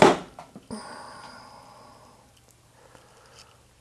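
A loud click of a mains switch being flipped on to power a PTC hot plate, followed about a second later by a brief faint high tone and a faint steady low hum.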